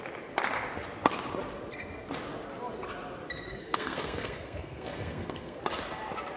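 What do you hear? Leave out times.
Badminton doubles rally.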